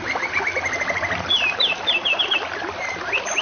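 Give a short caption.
Domestic canary singing, phrase after phrase of fast trilled and chirping notes, over a steady trickle of running water.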